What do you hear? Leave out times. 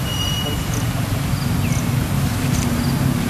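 Outdoor ambience.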